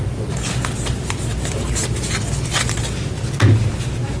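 A stack of baseball trading cards being thumbed through by hand, with faint soft slides and flicks of card on card. About three-quarters of the way in comes one sharp tap, the loudest sound.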